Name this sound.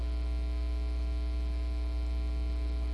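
mains hum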